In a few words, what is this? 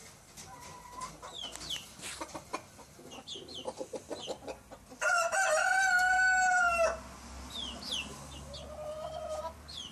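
rooster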